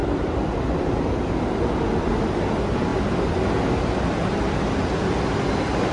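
New York City subway train running through the underground station on a far track: a loud, steady rumble of wheels on rail that grows a little toward the end.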